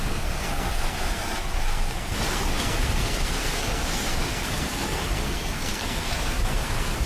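Ocean surf washing into a narrow inlet between black lava rocks: a steady rushing hiss that grows fuller about two seconds in, over a low rumble.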